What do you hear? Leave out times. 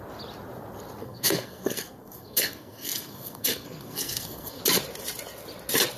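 Steel spade digging into gravelly soil.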